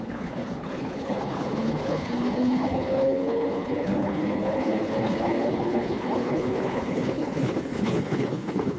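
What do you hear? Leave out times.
Class 321 electric multiple unit pulling away, its traction motors whining and rising in pitch as it accelerates.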